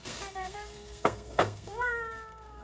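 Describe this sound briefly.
Two drawn-out pitched calls.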